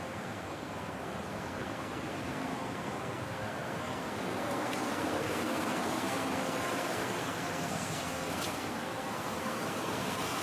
Grand Central - 42 St, New York, NY 10017, USA - Five blocks up Lexington Ave.
Five blocks up Lexington Ave.